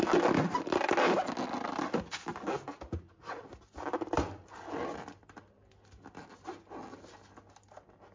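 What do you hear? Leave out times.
Slime and a rubber balloon being handled.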